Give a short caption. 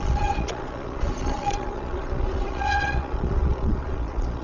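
Steady vehicle rumble with a constant hum.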